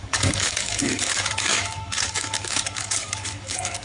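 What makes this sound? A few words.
plastic film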